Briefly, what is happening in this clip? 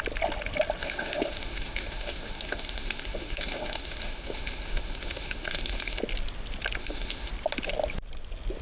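Sea water sloshing and gurgling around a snorkeler's camera, with a steady scatter of small crackling clicks.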